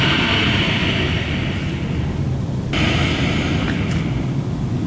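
A man taking slow, deep breaths for a stethoscope check of his chest. A long, airy breath fades away over about three seconds, then a second one starts abruptly about three seconds in and fades.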